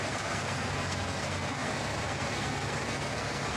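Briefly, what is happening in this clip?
John Deere 8410 super farm pulling tractor's turbocharged diesel engine running hard under load as it pulls the sled, its pitch wavering and dipping with a loud high turbo hiss.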